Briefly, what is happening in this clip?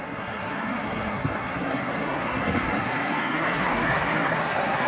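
Steady road traffic: car engines and tyres on a busy city road, with individual cars swelling as they pass.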